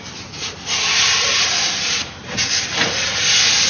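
A paper-cloth shop wipe rubbed across a freshly sanded bare wooden guitar body in two long wiping strokes, the first about a second in and the second near the end. It glides over the wood without snagging, a sign that the surface is smooth and free of raised fibres, ready for finish.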